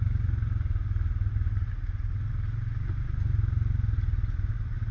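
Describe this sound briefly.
ATV engine running steadily as the quad is ridden, with a heavy low rumble and small rises and falls in loudness.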